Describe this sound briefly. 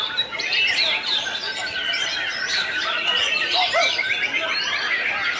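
Several caged white-rumped shamas (murai batu) singing at once: a dense, unbroken tangle of overlapping whistles, chirps and harsh notes.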